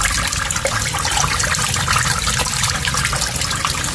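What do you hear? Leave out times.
Crane urinal flushed by its chrome flush valve: a sharp clack as the valve trips.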